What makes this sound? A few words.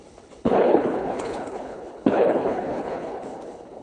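gunshot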